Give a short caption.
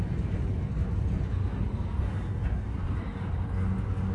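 Double-stack intermodal train of container well cars rolling past close by: a steady rumble of steel wheels on the rails.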